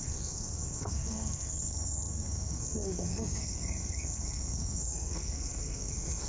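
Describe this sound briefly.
A steady, high-pitched chorus of insects.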